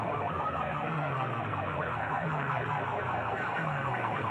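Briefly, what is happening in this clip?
Several banks of horn loudspeakers blasting at full volume together, harsh and distorted.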